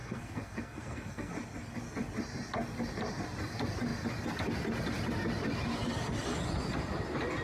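Narrow-gauge steam train passing at low speed: a run of clicks and knocks from the locomotive and carriages over the track, growing louder from about halfway through as the engine draws level.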